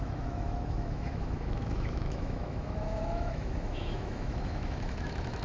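Street traffic noise: a steady low rumble of vehicles, with a brief faint whine about two and a half seconds in.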